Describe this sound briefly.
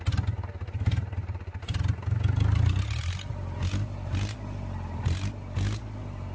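Tractor engine running with a low rumble whose revs rise and fall, with many sharp clicks and some clatter over it.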